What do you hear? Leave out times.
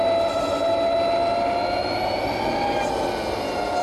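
Harley-Davidson LiveWire electric motorcycle's drivetrain whine, a high, layered, spaceship-like whine over wind and road rumble.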